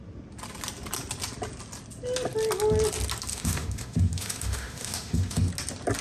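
A dog's claws clicking and scrabbling fast and irregularly on the kennel floor and door as it jumps up for a treat, with a short whine about two and a half seconds in.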